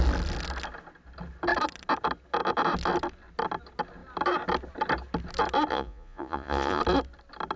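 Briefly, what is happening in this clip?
A vehicle engine running at idle.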